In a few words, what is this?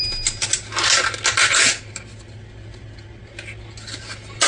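plastic tray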